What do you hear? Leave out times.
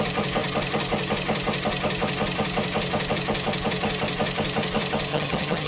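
Stationary hot-bulb engine running with a steady, even beat.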